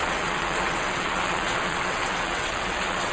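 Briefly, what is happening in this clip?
Thunderstorm rain falling steadily, an even hiss with no breaks and no thunderclaps.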